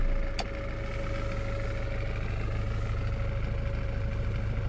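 GAZ Valdai truck's Cummins ISF 3.8 four-cylinder turbodiesel idling steadily at about 1,000 rpm, heard from inside the cab. A single sharp click of a dashboard switch about half a second in.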